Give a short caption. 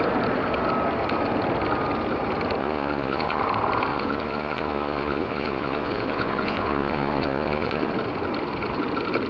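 Steady wind and road rumble picked up by a camera mounted on a bicycle's handlebar while riding uphill, with a few sharp small clicks and rattles from the bike.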